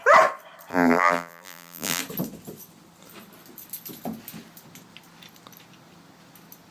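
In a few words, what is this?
dog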